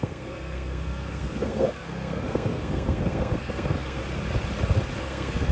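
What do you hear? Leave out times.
Motorbike engine running at riding speed.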